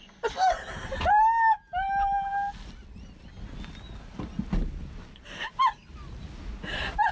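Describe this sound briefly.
High-pitched squealing cries.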